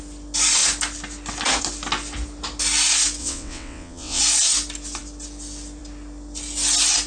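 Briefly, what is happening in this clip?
Sheets of paper being sliced with Japanese nakiri kitchen knives.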